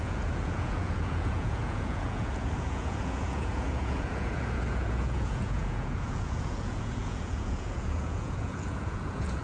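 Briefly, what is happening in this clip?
Road traffic: cars going by, a steady low rumble of engines and tyres.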